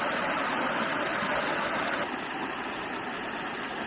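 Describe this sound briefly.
Shallow rocky stream running over stones: a steady hiss of flowing water.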